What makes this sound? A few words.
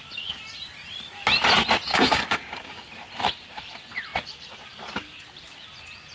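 plastic bottle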